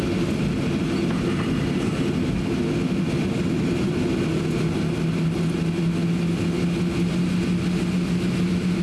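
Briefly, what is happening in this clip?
Jet airliner taxiing, heard from inside the passenger cabin: a steady engine and cabin drone.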